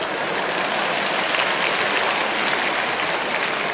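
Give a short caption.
Large audience applauding and laughing.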